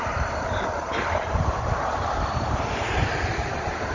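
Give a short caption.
Outdoor ambience of a passing vehicle: a low steady hum.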